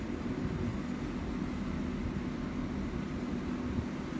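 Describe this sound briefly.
Crane's diesel engine running steadily, a low, even hum.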